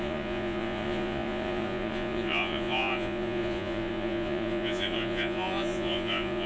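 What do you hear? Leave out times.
Goggomobil's air-cooled two-stroke twin-cylinder engine running steadily under way, heard from inside the small car.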